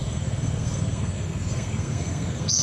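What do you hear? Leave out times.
Outdoor woodland ambience.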